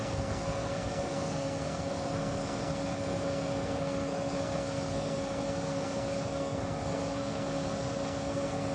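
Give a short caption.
John Deere 9500 combine harvester running steadily while harvesting wheat: a constant mechanical drone with a steady two-note hum.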